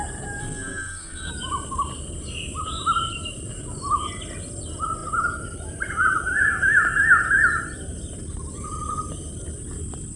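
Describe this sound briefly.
Small birds chirping and singing in short, repeated phrases of rapid trills and rising and falling notes.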